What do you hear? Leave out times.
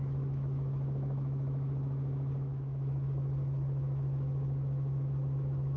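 Small helicopter in flight, heard from inside the cabin: a loud, steady drone of engine and rotors with a strong low hum.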